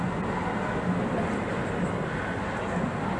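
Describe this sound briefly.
Steady background noise: a low hum under an even hiss, with no distinct events.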